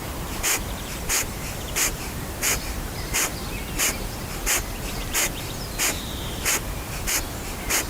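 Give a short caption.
Kapalabhati (breath of fire) breathing.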